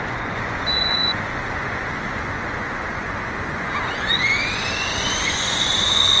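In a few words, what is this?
RC helicopter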